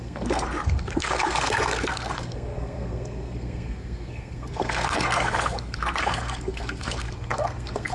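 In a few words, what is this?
pond water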